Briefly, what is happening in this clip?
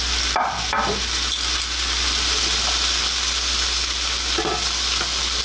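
Chopped onions sizzling and frying in a hot skillet as they are stirred.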